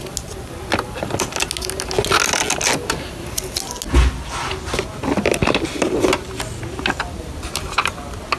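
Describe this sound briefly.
A die-cast toy car and its stiff plastic display packaging handled by hand, giving irregular sharp clicks and knocks with a few stretches of plastic scraping and crinkling.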